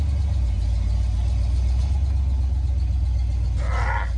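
Classic Ford pickup's engine running while driving, a steady low drone heard from inside the cab. A brief higher-pitched sound comes about four seconds in.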